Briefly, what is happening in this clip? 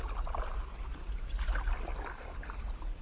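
Kayak paddle strokes.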